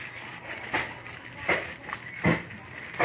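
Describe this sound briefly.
Clear plastic wrapping crinkling in the hands as it is handled and unwrapped, in about five short crackles.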